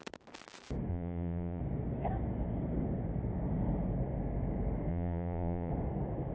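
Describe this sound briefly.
Dense clicking and crackling as heard by an underwater camera.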